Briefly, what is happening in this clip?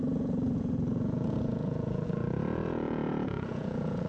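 Stock Predator single-cylinder four-stroke go-kart engine running hard at close range, its pitch dropping and climbing back up several times as the throttle is eased and reopened through the corners.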